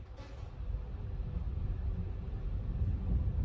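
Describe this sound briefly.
Funicular car running downhill on its rails through a tunnel.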